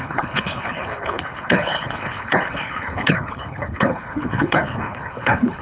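A paddle striking a large hooked fish at the boat's side: seven heavy whacks, about one every three-quarters of a second, starting about two seconds in.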